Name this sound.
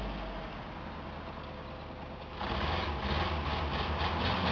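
truck engine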